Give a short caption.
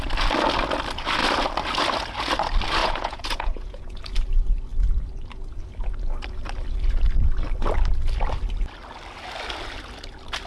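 Water splashing and sloshing in irregular bursts.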